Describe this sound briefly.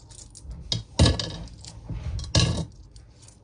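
Australian coins clinking against one another and the tabletop as they are picked up and shuffled in the hand. The sound comes as scattered sharp clinks, a few in quick little runs.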